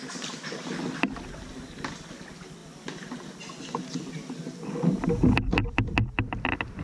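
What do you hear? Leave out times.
Kayak paddling: light splashing and dripping water with scattered knocks.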